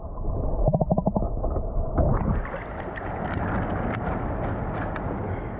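Muffled underwater gurgling as the camera is held beneath the stream surface, with a quick bubbling flutter. Then an even splashing rush as a drink can is pulled out of the stream and water pours out of it.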